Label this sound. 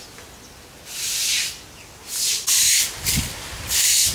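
broom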